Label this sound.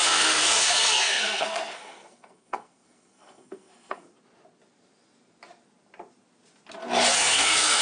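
miter saw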